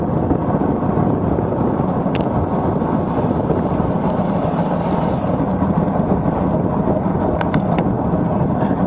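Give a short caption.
Wind rushing over the microphone of a camera mounted on a road bike riding at about 35 to 47 km/h, a loud steady rumble. A few brief sharp clicks stand out now and then.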